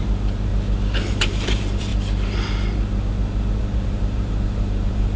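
Steady low electrical hum, with a few short, faint scrapes and rustles about one to two and a half seconds in as thermal paste is worked over a CPU's heat spreader.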